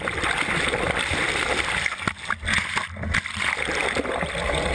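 Water rushing and splashing around an underwater camera on a yacht's bow as the boat moves through the sea: a loud, steady hiss with scattered sharp knocks and splashes.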